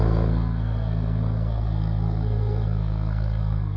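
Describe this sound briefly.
John Deere 1020 tractor's engine running under load as it drags a grading box blade, its ripper hooks lowered, along a gravel driveway.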